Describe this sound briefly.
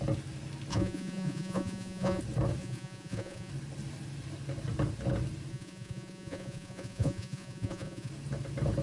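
Minced garlic sizzling in oil in a nonstick wok, stirred with a silicone spatula that knocks and scrapes against the pan in irregular clicks.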